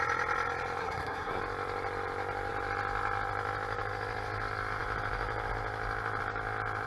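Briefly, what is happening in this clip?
Motorized bicycle's small engine running while under way.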